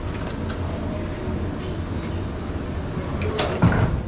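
Gym room sound: a steady low hum with scattered small metallic clicks, and one louder clatter of gym equipment a little under four seconds in.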